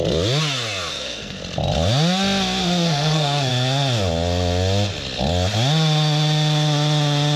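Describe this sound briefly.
STIHL MS251 two-stroke chainsaw bucking through a felled log.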